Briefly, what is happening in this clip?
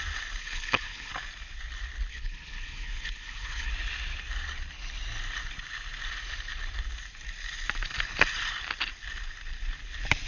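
Wind buffeting a GoPro Hero4's microphone during a downhill ski run, over the steady scrape of edges sliding on packed snow.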